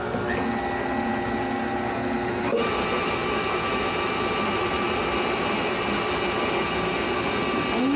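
Electric tilt-head stand mixer running, its beater turning brownie batter in a stainless steel bowl, with a steady motor whine. Just over two seconds in there is a click and the whine jumps to a higher pitch and gets louder.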